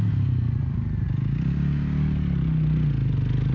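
A vehicle engine running at low revs, its pitch climbing a little in the middle and easing back.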